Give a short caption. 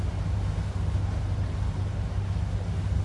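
Steady low drone of a tour boat's engine, with water washing past the hull and wind on the microphone.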